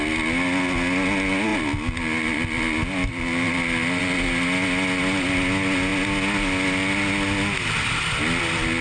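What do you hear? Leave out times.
KTM dirt bike's engine run hard on a sandy trail. The engine note climbs and falls over and over with gear changes and throttle, easing off several times.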